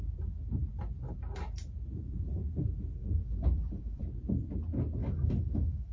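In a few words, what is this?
hand tool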